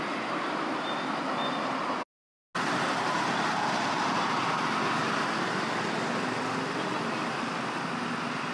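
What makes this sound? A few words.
ambient noise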